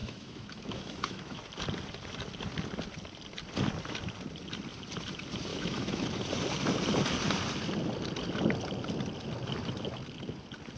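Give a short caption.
Scott Genius LT 710 Plus full-suspension mountain bike riding a dirt trail: tyres rolling over dirt and stones, with frequent knocks and rattles from the bike.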